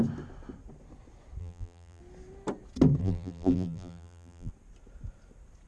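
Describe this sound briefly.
Scattered knocks and thunks of fishing gear against an aluminium johnboat as a foam jug-line float is netted and lifted aboard and its line is pulled in by hand.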